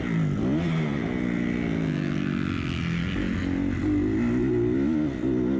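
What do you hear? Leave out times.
Dirt bike engine ridden hard on a motocross track, heard from on the bike.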